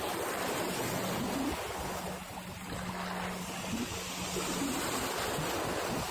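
Small waves washing and breaking onto the shore, with wind on the microphone and a steady low hum underneath.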